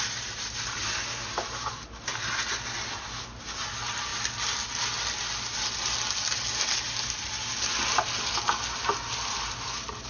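Shredded paper packing filler rustling and crackling steadily as it is pulled out of a box by hand.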